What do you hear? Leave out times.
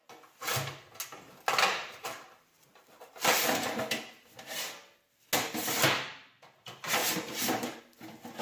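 Metal safe-deposit boxes being handled in their steel compartments: irregular bursts of metal scraping, sliding and clattering as the boxes are rummaged and pulled out.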